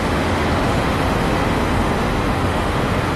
Wenhua Rd., West Dist., Chiayi City - Traffic sound
Next to the railway track, Traffic sound, bird sound, The train runs through
Zoom H2n MS+XY + Spatial audio